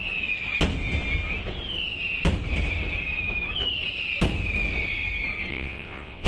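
Fireworks display: four sharp bangs about every two seconds, the last the loudest. Between the bangs comes a repeated high whistle that falls slightly in pitch, over a steady crackle and hiss of ground fountains.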